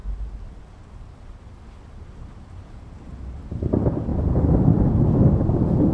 Cologne - starting rain and thunder
After several days of sunny weather, today's sky gives a preliminary taste of autumn: it is dark, grey and rainy. The recording captures the moment, when a heavy rain starts and thunder rolls.
25 August 2009, 09:20